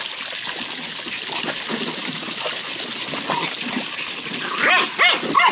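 Water splashing in a plastic kiddie pool as a Boxer puppy paws through a stream of water running into it. About four and a half seconds in, a dog barks three times in quick succession.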